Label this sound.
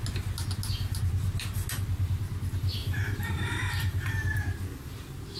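muffler canister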